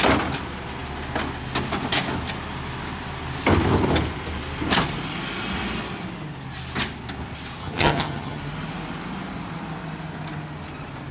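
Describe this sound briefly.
Natural-gas automated side-loader garbage truck running at the curb as its arm lifts and dumps carts: a steady engine hum with repeated sharp bangs of carts and trash hitting the hopper.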